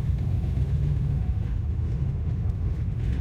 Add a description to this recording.
race the waves ... south prom bridlington ... dpa 4060s clipped to bag to mixpre3 ... cars and bikes moving from car park holding to beach ...